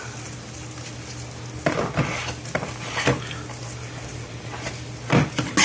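Handling sounds: a few faint clicks and rustles, then two sharp knocks near the end, over a steady low hum.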